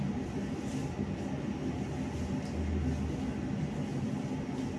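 BKM-60102 tram running between stops, heard from a passenger's seat: a steady low hum from the drive over the rumble of the wheels on the rails.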